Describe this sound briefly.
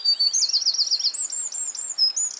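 Many small birds chirping and singing together, with rapid, repeated trills and short chirps over a faint steady hiss.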